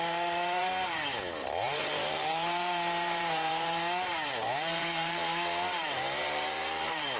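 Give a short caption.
Two-stroke gas chainsaw cutting into a log to shape a carved chain link, its engine revving up and down as the throttle is worked.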